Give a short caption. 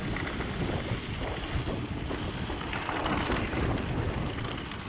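Mountain bike ridden along a rough dirt trail: wind rushing over the microphone and a steady low rumble, with frequent knocks and rattles.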